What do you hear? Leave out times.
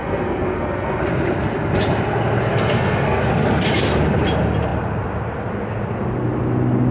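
Road traffic passing over a railroad grade crossing.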